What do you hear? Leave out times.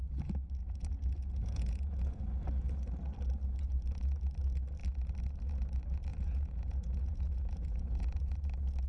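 A 2017 Fuji Jari 1.5 gravel bike rolling over a bumpy, muddy dirt trail, heard through a handlebar-mounted GoPro Hero 3. There is a steady low rumble with frequent clicks and knocks as the bike and camera are jolted.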